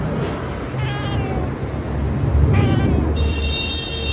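Cat meowing: two short meows, then a longer, steady one near the end.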